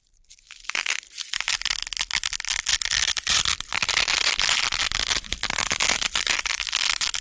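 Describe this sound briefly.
Wide hook-and-loop (Velcro) strips being pulled apart again and again.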